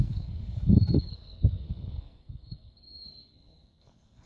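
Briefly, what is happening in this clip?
Outdoor field ambience.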